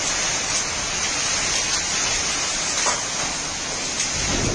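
Heavy rain mixed with hail pelting paving and plants: a steady loud hiss with a few faint sharper ticks. A low rumble comes in about four seconds in.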